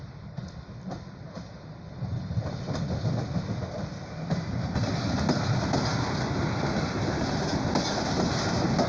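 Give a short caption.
A train passing close by on the rails.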